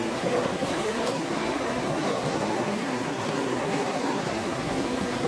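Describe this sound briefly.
Steady factory-floor din.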